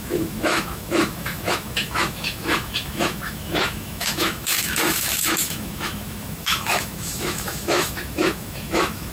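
Close-up mouth sounds of a person chewing crunchy food, a run of short, soft crunches about two a second. The crunching gets louder and noisier for about a second, around four to five seconds in.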